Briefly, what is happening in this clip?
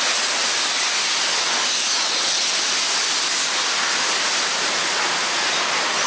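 Steady, even din of sawmill machinery: a dense hiss with no distinct saw cuts or knocks, heard through a degraded VHS camcorder recording.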